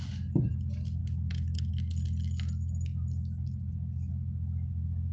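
Meat grinder motor humming steadily while crushing candy. A run of small crisp clicks and crackles comes through the first three seconds, with a single louder knock about half a second in.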